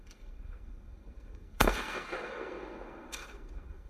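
A single shotgun shot about two seconds in, its report echoing and dying away over more than a second; a short, fainter crack follows about a second and a half later.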